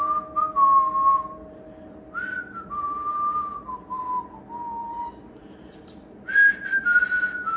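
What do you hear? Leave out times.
A person whistling a slow tune in three short phrases, each stepping down in pitch, over a faint steady hum.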